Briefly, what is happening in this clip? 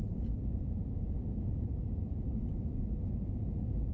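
Steady rumble of airliner cabin noise aboard an Airbus A321neo, engine and airflow noise with a faint steady hum.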